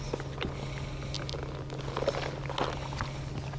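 Light plastic clicks and small rattles as a clear plastic tackle box full of lead sinkers is handled and snapped open, the sharpest click about two and a half seconds in, over a steady low hum.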